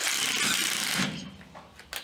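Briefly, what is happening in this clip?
Cordless impact driver running in two bursts against the screws of a pickup's rear brake drum.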